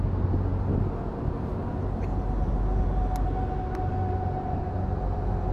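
Urban street ambience: a steady low rumble of road traffic, with a faint held tone near the middle and a few light clicks.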